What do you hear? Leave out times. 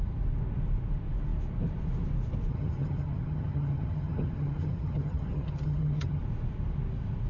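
Steady low rumble of road and engine noise inside the cabin of a 2009 Jaguar XF 2.7 V6 diesel being driven.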